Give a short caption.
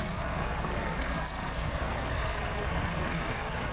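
Fire trucks rolling slowly past in a parade line, their engines running under a steady, dense wash of noise.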